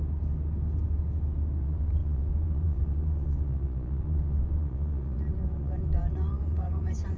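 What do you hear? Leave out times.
Steady low rumble of a car's engine and tyres on the road, heard from inside the cabin while driving.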